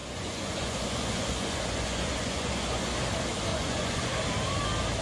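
Whitewater rapids on a high river: a steady, even rush of water pouring over rocks.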